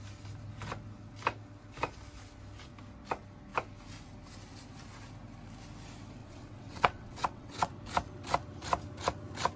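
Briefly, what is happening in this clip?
Kitchen knife chopping celery on a wooden cutting board.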